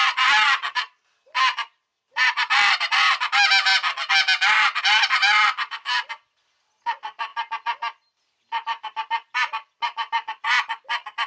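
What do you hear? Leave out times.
Short-reed greylag goose call, with an acrylic horn and a Delrin barrel, blown while still wet from being filled with water.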